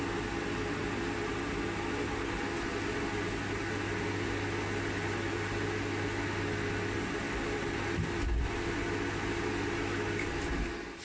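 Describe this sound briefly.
Electric fan running with a steady mains hum, with a few brief knocks over it.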